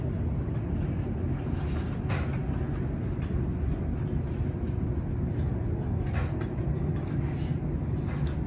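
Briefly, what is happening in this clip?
Wengernalpbahn narrow-gauge rack-railway train running downhill, heard from on board.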